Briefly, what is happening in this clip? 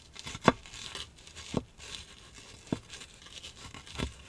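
Cheetos being crushed and ground underfoot by high-heeled sandals on a hard floor: irregular crisp crunches and crackles. There are a few denser bursts of crackling.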